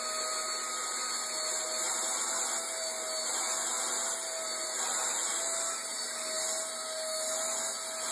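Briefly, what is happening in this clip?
Vacuum cleaner motor running, a steady whine that wavers slightly over a rushing noise.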